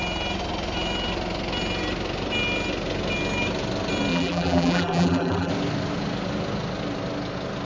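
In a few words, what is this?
forklift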